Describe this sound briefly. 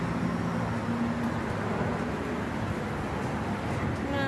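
Steady, loud road traffic on a highway below: the continuous rush of passing cars and trucks.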